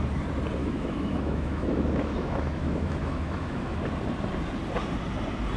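Motor scooter riding through city traffic: a steady low engine and road hum under broad traffic noise.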